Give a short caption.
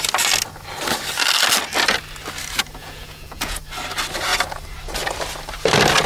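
Plastic body shell of an Arrma Mojave RC truck being unfastened and lifted off its chassis by hand: a string of small clicks, rattles and scrapes.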